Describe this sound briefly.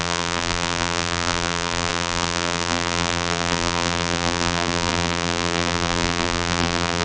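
Kiwai waterfall in spate after rain: a loud, steady rush of falling water, with floodwater running across the ground.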